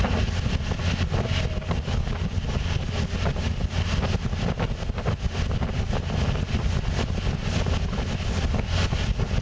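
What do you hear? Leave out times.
Yamaha 150 outboard motor running with the boat under way at steady speed, mixed with the rush of the churning wake and wind buffeting the microphone.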